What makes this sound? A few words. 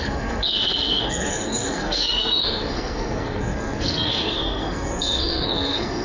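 songbird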